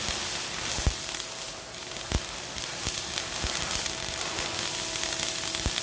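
Flux-cored arc welding on carbon steel plate: the arc gives a steady crackling sizzle, broken by a few sharp pops. A faint steady tone runs underneath.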